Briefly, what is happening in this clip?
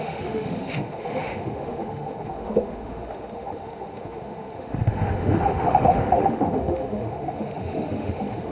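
Scuba diver breathing through a regulator underwater.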